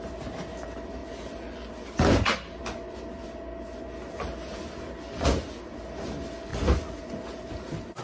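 Four dull thumps and bumps as a folded sauna blanket is handled and set down on a massage table, the loudest about one and a half seconds in, over a faint steady hum.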